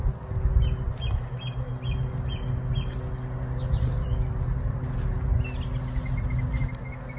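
Small birds calling: a run of about six short chirps half a second in, then a quick trill near the end. Underneath are a steady low engine hum and a heavy low rumble on the microphone.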